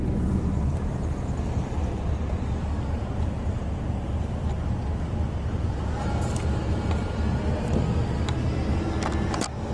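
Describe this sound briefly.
Car driving: steady engine and road rumble heard from inside the cabin, with a couple of sharp clicks.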